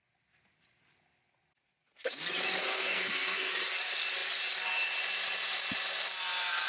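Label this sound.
power tool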